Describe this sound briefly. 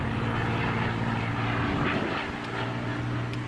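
Supermarine Spitfire flying overhead, its V12 piston engine and propeller running continuously, the engine note falling and rising in pitch as the aircraft passes and turns.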